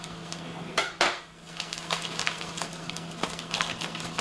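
Scissors snipping through a thin plastic food bag, then the plastic crinkling as it is pulled open, with a sharp snip about a second in.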